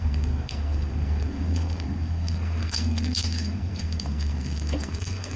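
Stainless steel link bracelet of a Hugo Boss Vela diver watch being flexed and turned in the hands: scattered light clicks and small rattles of the metal links, the sharpest about three seconds in, over a steady low hum.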